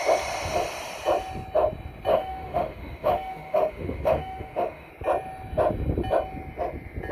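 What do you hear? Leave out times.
Garden-scale model Climax locomotive and cars rolling along the track.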